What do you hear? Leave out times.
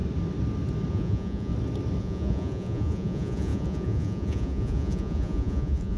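Airliner cabin noise in flight: the steady low rumble of the jet engines and airflow heard from a window seat, with a faint steady whine above it.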